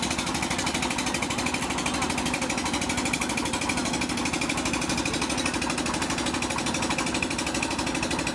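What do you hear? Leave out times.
Motorized wooden river boat's engine running steadily, a continuous fast, even chugging with no change in speed.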